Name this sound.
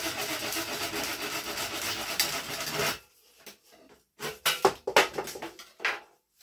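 saw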